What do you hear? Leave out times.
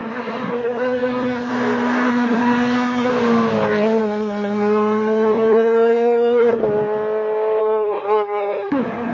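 Rally car engine at high revs, climbing in pitch as it accelerates and dropping sharply at gear changes. The note breaks off abruptly a couple of times.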